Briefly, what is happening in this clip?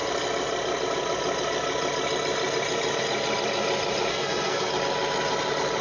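Engine sound of 1/10-scale radio-controlled trucks running.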